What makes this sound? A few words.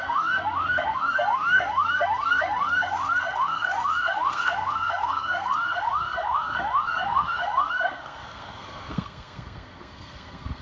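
siren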